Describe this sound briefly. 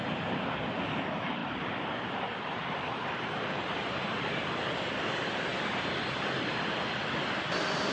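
Jet airliner engines running, a loud steady rush of noise with a thin high whine in some stretches.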